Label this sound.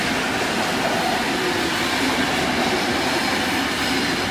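steam train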